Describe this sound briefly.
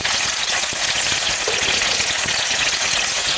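Banana and spring onion fritters in ragi and gram-flour batter deep-frying in hot oil, a steady sizzle, with a spoon and slotted spatula stirring and turning them in the pan.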